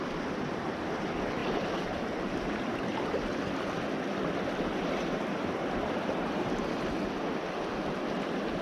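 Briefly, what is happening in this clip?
Shallow stream running over stones and gravel, a steady rushing of water.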